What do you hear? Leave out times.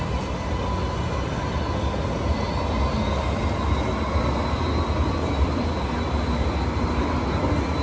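Alstom Citadis X05 light rail trams moving along the track through the stop: a steady low rumble with a faint steady high whine.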